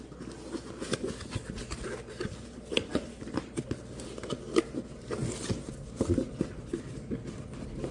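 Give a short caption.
Cardboard box being opened by hand: flaps pulled open and cardboard scraping and rustling, with irregular small taps as the inner box is slid out and handled.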